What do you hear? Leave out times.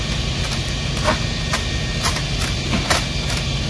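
Vinyl wrap film giving off short, sharp crackles and snaps at irregular moments as it is pulled tight and tacked over a boat hull, over a steady low hum.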